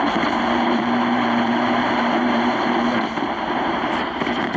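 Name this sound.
radio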